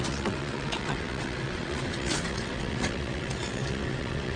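Scattered light clicks and taps from an outboard carburetor and its fuel hose being handled while the fuel tank's primer bulb is pumped to fill the carburetor. A steady low hum runs underneath.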